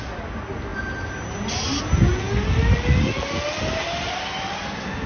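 Proterra BE40 battery-electric bus pulling away, its electric drive motor whining steadily upward in pitch as it accelerates. A short hiss of air comes just before the whine starts.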